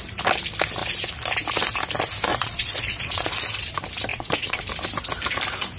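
Dry basmati rice pouring from a plastic bag into a steel bowl: a dense, fine patter of grains landing on the metal and on the rice already in the bowl.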